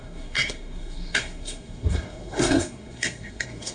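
Kitchen knife clinking and tapping against a ceramic cake plate as a layered cake is cut: a few sharp clinks, a couple of duller knocks, and a louder rough scrape right at the end.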